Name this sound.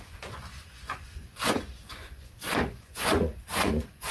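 knife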